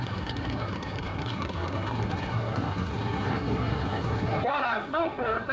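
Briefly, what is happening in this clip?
Loud, excited voice calling out in bursts over a steady drone of dirt-track modified race car engines.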